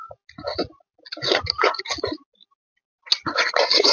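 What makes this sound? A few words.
chewing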